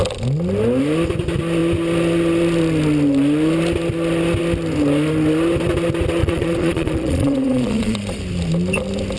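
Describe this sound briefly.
Mitsubishi Magna's engine being driven hard through a muddy gymkhana course, its revs climbing and falling again and again through corners and gear changes, heard from a camera mounted on the car's roof.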